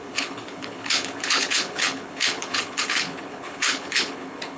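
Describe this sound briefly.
Rapid clicking of 3x3 speed cubes turned by hand, in quick runs of turns broken by short pauses, each run an OLL algorithm being executed on a set-up cube.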